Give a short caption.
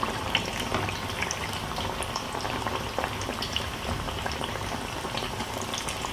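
Gram-flour-battered potato slices deep-frying in hot oil: a steady sizzle with many small scattered crackles.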